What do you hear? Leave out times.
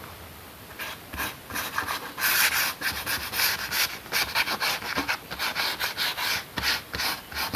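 Large bristle brush loaded with India ink swept across sketchbook paper in broad strokes.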